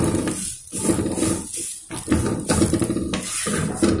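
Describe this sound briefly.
Wooden spatula scraping and pressing a paratha around on a griddle.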